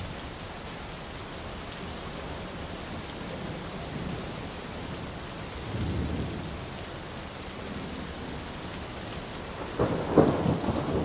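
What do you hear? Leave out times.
Steady rain hissing with rolls of thunder.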